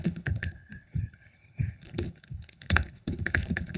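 Typing on a computer keyboard: quick runs of keystroke clicks, thinning out briefly about a second in before picking up again.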